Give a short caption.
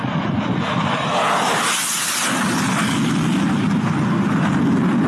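Military jet fighter making a low, fast pass overhead.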